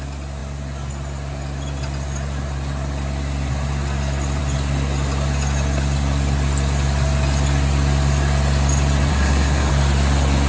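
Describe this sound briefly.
Ride-on miniature park train running along its track.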